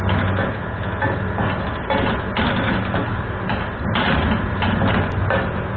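Wooden spatula stirring and scraping a dry grated-coconut mixture in a nonstick wok, with irregular light taps against the pan, over a low steady hum.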